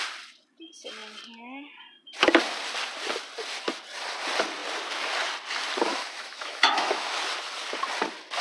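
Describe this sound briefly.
Plastic bags crinkling and rustling as they are handled and rummaged through, in irregular bursts with many small crackles.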